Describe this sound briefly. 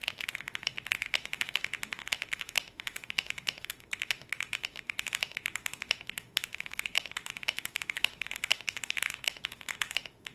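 Continuous typing on a KBDFans Tofu65 2.0 SE mechanical keyboard with Gateron Oil King linear switches and Cherry-profile PBT keycaps: a dense, unbroken run of keystrokes.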